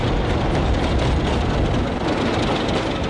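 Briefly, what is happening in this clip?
Preserved British Rail diesel locomotives running past with trains: heavy diesel engine sound and rail wheel noise.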